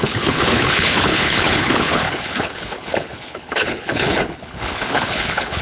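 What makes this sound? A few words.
plastic bag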